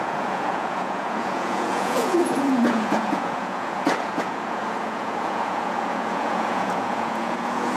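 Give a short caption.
Cars driving at speed on a road, with steady road and engine noise.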